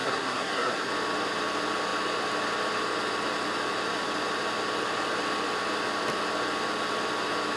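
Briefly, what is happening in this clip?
Handheld hot-air soldering gun running steadily while heating solder joints to desolder MOSFETs from a circuit board: an even hiss of blowing air with a steady whine.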